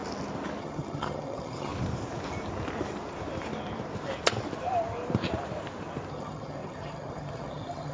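Hoofbeats of a horse cantering on turf under a background murmur of spectator voices, with a single sharp click about halfway through.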